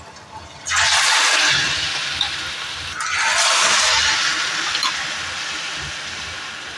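Hot oil sizzling up as batter-coated potato pakodas are dropped into a frying pan, twice: about half a second in and again about three and a half seconds in. Each surge settles into a quieter, steady frying hiss, with a light click or two.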